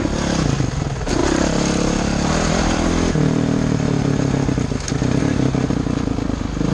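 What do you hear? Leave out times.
Honda CRF450X single-cylinder four-stroke dirt bike engine under way, its pitch rising and falling over and over as the throttle is opened and rolled off, with a few brief drops in engine note.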